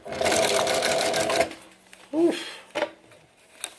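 New-Tech GC-0303 walking foot industrial sewing machine, driven by its servo motor at a low speed setting, stitching through quarter-inch-thick leather. It pauses briefly just after the start, runs on for about a second and a half, then stops.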